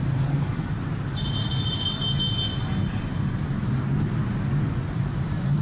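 Street traffic: a steady low hum of passing vehicles on a city road. From about one and a half seconds in, a high-pitched squeal sounds over it for about a second and a half.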